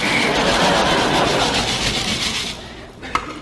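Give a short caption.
Small green pebbles poured from a clear bowl into a clear plastic bucket, filling the gaps around the big rocks already inside. A hissing rattle of little stones comes in about six pours with short pauses between.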